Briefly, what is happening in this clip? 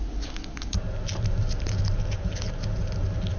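Hands handling and unwinding a coiled Apple USB-C to Lightning charging cable: light clicks and rustling.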